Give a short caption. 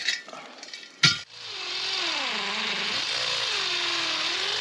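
Angle grinder cutting into a steel gas cylinder in two long runs.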